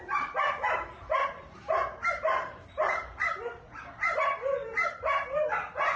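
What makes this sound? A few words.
dog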